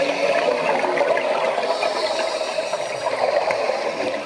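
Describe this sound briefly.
Steady rushing, muffled water noise of an underwater recording, with no clear single events.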